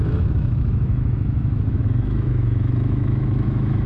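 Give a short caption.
ATV engine running under way on an off-road trail, a steady low rumble with the revs rising and falling several times.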